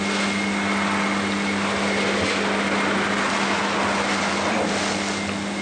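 Roped hydraulic elevator running, heard from inside the car: a steady low hum under a rushing noise that swells through the middle and fades near the end, with one short knock about two seconds in.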